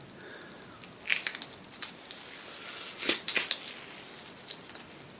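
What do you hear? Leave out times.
Crinkling, crackling handling noise in a few short bursts.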